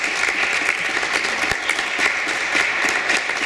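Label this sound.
audience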